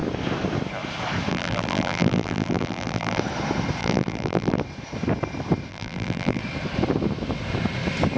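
Boeing 737 jet airliner landing close by, its engines giving a steady whine over heavy wind buffeting on the microphone.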